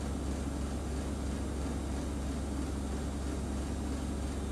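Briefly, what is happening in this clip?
Two front-loading washing machines, a Siemens Siwamat IQ 716 and a Bosch Aquasensor WFP3231, running side by side.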